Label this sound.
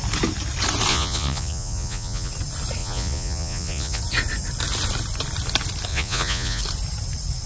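monkey rustling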